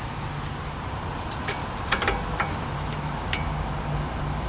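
About five small, sharp metallic clicks between one and a half and three and a half seconds in, from small metal brake-caliper fittings and tools being handled, over a low steady hum.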